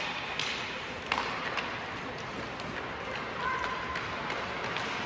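Ice hockey play: hockey sticks clack sharply on the puck and on each other several times in the first two seconds, over the steady hiss of skates on the ice and the arena's background noise.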